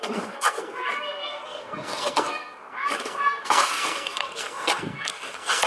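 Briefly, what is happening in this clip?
A long-handled ice chopper striking and breaking up packed snow and ice on pavement.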